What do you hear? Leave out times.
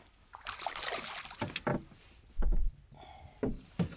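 A northern pike splashing and thrashing at the water's surface beside a small boat as it is reeled in and grabbed, with water sloshing and a few sharp knocks.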